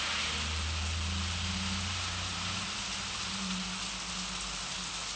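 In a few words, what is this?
rain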